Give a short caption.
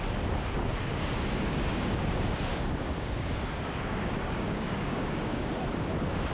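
Whitewater rapids rushing steadily around a kayak, with water and wind buffeting the camera's microphone.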